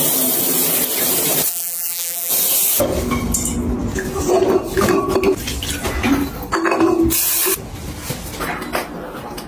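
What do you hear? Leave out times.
Scrubbing and wiping on bathroom fixtures and surfaces: a long run of rhythmic rubbing strokes.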